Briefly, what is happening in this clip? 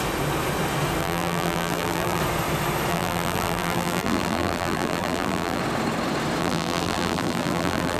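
Claas tractors' diesel engines running steadily while working a maize silage clamp.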